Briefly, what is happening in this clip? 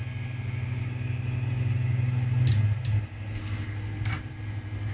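3D printer's stepper motors running as the print head homes.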